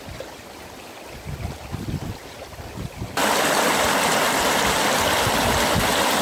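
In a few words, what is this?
stream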